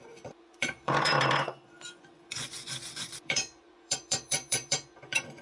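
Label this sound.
welding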